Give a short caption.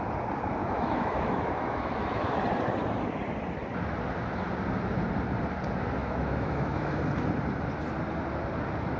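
Steady city street traffic noise from passing cars, with gusts of wind rumbling on the phone's microphone now and then.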